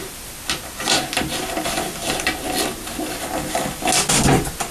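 Handling noises as a hand picks up a plastic Rubik's Cube from a table: a series of irregular clicks and knocks, with a louder pair of thumps near the end.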